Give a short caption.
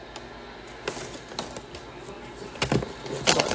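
Packaging and paper being handled on a table.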